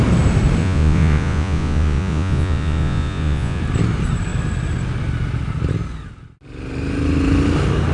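Triumph Speed Twin's parallel-twin engine running under way through megaphone exhausts, with wind and road noise. The sound drops away for a moment about two-thirds of the way through, then picks up again.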